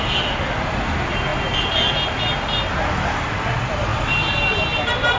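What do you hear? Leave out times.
Street ambience of a busy city road crowded with auto-rickshaws and motorcycles: steady traffic noise under a hubbub of many voices.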